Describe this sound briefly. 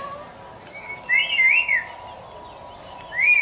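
Parrot calling: a few short, sharp squawks.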